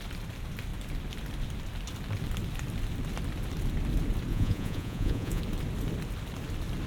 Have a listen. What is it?
Soundscapes > Nature
Rain&rollingThunder thick-drops
Thick raindrops under leaves, getting more dense. In the background continuous rolling thunder. Recorded in the Cevennes.
Rain, Thunder